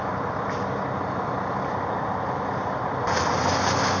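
Steady rumble of idling emergency vehicles, among them a fire truck, picked up by a police body camera. About three seconds in the sound jumps louder and brighter.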